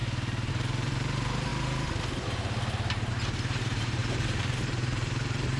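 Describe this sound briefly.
Motorcycle engine of a motorcycle-and-sidecar tricycle running steadily under way, with road noise.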